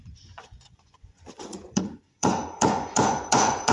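Hammer blows on the wooden window frame: after some light knocking, a run of about six sharp strikes starting about halfway through, roughly three a second, each with a faint metallic ring.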